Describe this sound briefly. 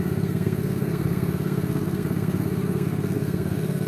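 Small Robin petrol engine running steadily at an even speed, driving the pepper-washing machine.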